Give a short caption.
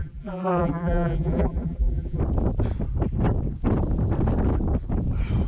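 Climber's boots crunching step by step through snow and over rock.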